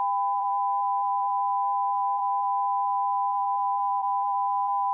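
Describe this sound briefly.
Steady broadcast line-up test tone, one unchanging pitch, sent with the colour-bar test pattern on a satellite TV feed.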